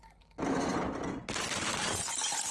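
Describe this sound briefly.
Glass bottles breaking and being crushed.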